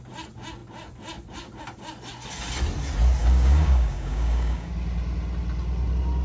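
1971 International Harvester Metro Mite's engine being cranked by the starter, about five even turns a second. About two and a half seconds in it catches and runs with a steady low rumble.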